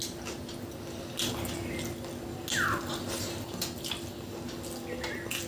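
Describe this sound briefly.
Wet, sticky clicks and smacks of eating curry and rice by hand: fingers squishing food and open-mouthed chewing, scattered irregularly, over a faint steady hum.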